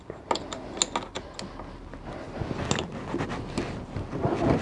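Open-ended spanner clicking against the nuts of a brass steam valve as they are worked: a handful of sharp, light metal clicks spaced irregularly, then softer handling and rustling as the nut is turned by hand near the end.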